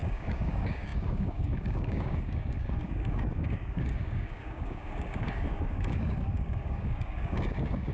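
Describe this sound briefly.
Loud, constant wind buffeting on an action camera's microphone from a mountain bike being ridden at about 40 km/h.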